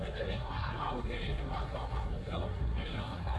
Shuntian Rd., 順天里 Dajia Dist. - Walking on the road
temple fair, Walking on the road
Taichung City, Taiwan